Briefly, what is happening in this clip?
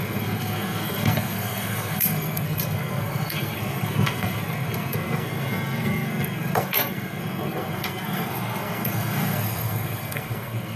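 Sharp plastic clicks and snaps, about a dozen spread irregularly, as the clips of a Redmi Note 11i's plastic mid-frame are pried loose from the phone by hand and with an opening tool, over a low steady hum.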